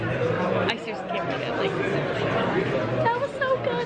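Overlapping voices and chatter of people in a busy restaurant dining room, with one brief sharp click about a second in.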